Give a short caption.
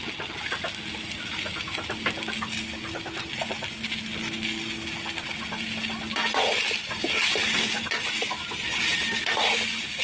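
Food sizzling in oil in a metal wok (kadai).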